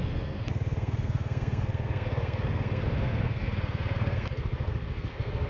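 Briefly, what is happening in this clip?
Motorcycle engine running steadily as it is ridden at an even speed, heard from the rider's seat.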